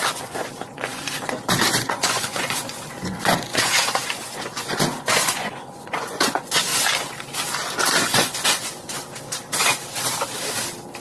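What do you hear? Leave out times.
Groceries being unpacked by hand: thin plastic shopping bags rustling and crinkling.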